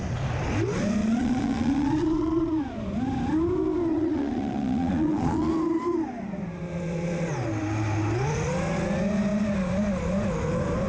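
Racing quadcopter's brushless motors and propellers whining at full throttle changes, the pitch swooping up and down again and again as the drone flips and dives, with a deep dip past the middle.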